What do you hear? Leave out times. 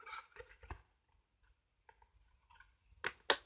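Handheld hole punch punching through cardstock.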